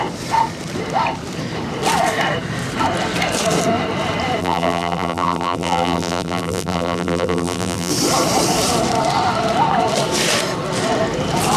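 Fishing reel being cranked steadily as a hooked sockeye salmon is reeled in, with a wavering whir and a few scattered clicks.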